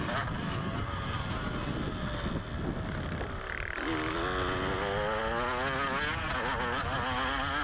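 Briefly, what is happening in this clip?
KTM 125 SX single-cylinder two-stroke engine revving hard under load. Its pitch climbs, cuts back and climbs again, over and over, as the rider works through the gears and throttle.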